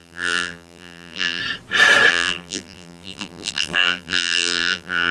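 A person breathing heavily: about five noisy breaths, with a few short clicks around the middle.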